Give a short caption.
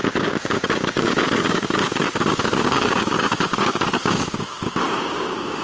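Large firework fountain (Jumping Jelly Beans) burning, a dense hiss of spark spray full of fine crackles.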